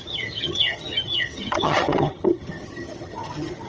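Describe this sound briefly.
Dry, gritty sand-cement powder crumbled and squeezed by hand in a plastic basin: uneven crunches and grains pattering onto the basin.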